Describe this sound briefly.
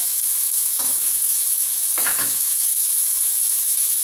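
Chicken and vegetables sizzling steadily in a frying pan on a gas hob, with a few short knocks of handling in between.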